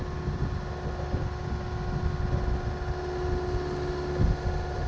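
Volvo excavator's diesel engine running under hydraulic load as it lifts a diesel tank, with a steady whine that cuts off about four seconds in at a brief low thump.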